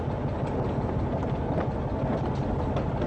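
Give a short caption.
Diesel engine of a 750 mm narrow-gauge train running steadily while under way.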